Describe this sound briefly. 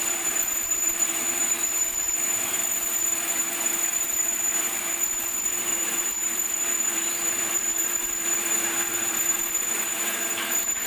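Workshop machinery running steadily: a continuous mechanical noise with a low hum and a constant high whine.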